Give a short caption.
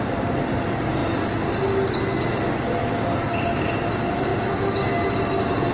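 Cash register beeping as its keys are pressed.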